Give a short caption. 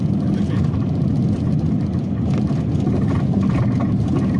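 Steady low rumble of a vehicle's engine and tyres heard from inside the cabin while driving on a dirt road.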